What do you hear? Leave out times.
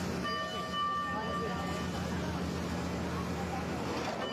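A fire truck engine runs with a steady low hum under a constant noisy rush.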